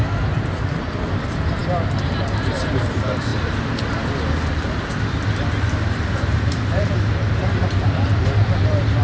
Leisure on Île saint Louis. People laughing, eating and drinking on Quai de Bourbon. Binaural recording.